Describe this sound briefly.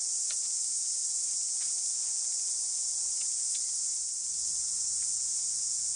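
Steady, high-pitched chorus of cicadas, with a few sharp knocks as sticks of the hut's frame are handled.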